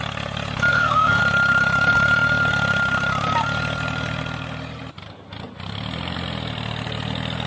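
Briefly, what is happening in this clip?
Toy tractor engine sound running steadily, an engine-like drone broken by several abrupt cuts.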